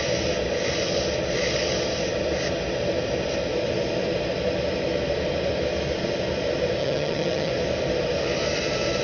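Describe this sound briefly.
Dental lab handpiece running steadily with a bur grinding a metal implant bar. The high grinding hiss swells and eases several times as the bur is pressed on and lifted off the metal.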